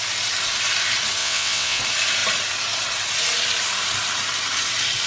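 Chicken pieces sizzling in thick masala in a nonstick wok as they are stir-fried: a steady frying hiss, with a couple of soft knocks of the spatula about two seconds in.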